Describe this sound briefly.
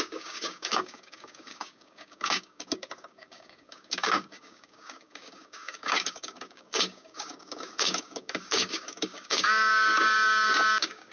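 Plywood cabinet panels being handled and knocked into place, with a run of sharp shots from a pneumatic nail gun fastening them.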